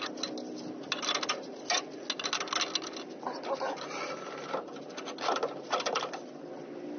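Irregular light clicks and knocks of metal mounting hardware, carriage bolts and steel brackets for an air spring kit, being handled and fitted against a pickup's rear leaf spring.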